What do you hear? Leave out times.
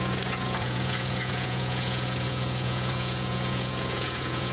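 Skid steer loader running a rotary grass-mower attachment through brush, its blades chopping and splintering stems and saplings over a steady machine drone.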